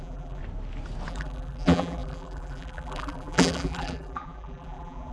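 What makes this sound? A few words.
scrap metal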